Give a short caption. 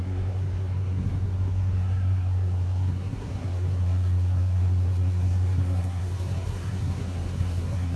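A 2013 Chrysler 300 SRT8's 392 Hemi V8 idling steadily while warming up to operating temperature.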